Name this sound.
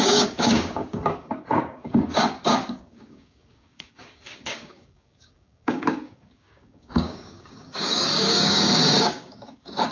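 cordless drill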